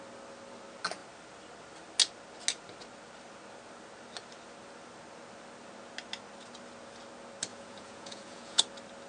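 Sparse sharp clicks and taps of small 1 mm styrene plastic sheet pieces being stacked, squared up and pressed together on a cutting mat: about eight separate ticks, two louder than the rest, one about two and a half seconds in and one near the end. A faint steady hum sits underneath.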